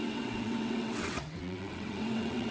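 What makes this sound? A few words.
juicer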